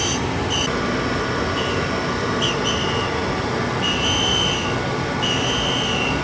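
Tool and cutter grinder wheel grinding a single-flute step drill, skimming damage off the beat-up leading edge of a step: a steady grinding hiss with a high whine that comes and goes. It stops abruptly about six seconds in.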